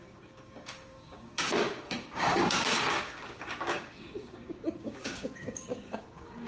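A dog paws open a stainless-steel side-by-side refrigerator door: a sudden clatter about one and a half seconds in as the door comes open, the loudest stretch just after, then smaller knocks and rattles as the dog noses into the fridge.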